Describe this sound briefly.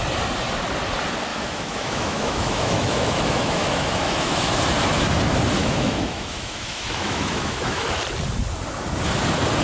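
Small surf washing up on a sandy beach, with wind buffeting the microphone.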